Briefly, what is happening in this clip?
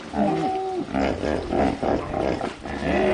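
Hippopotamuses calling from the water.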